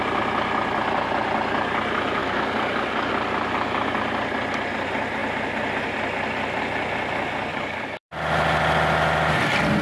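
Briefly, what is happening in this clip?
Freshly rebuilt Cummins N14 inline-six diesel in a Kenworth T800 idling steadily.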